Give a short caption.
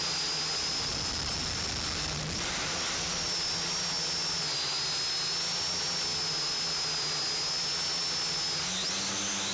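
Small camera drone's motors and propellers running in flight, picked up close by its own onboard camera.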